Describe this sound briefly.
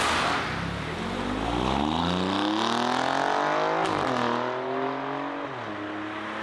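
Alfa Romeo Giulia Quadrifoglio's 2.9-litre twin-turbo V6 accelerating hard several times, the engine note climbing through the revs and dropping back at each upshift.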